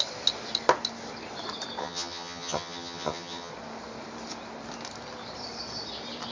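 A few light clicks and taps of a paintbrush being worked in a small paint pot, with faint bird chirps and a low steady hum underneath.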